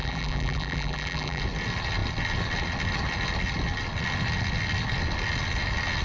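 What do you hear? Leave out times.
Steady rush of riding wind on a bike-mounted camera's microphone, with the tyres and drivetrain of a track bike rolling over wooden velodrome boards, and a steady high whine over it.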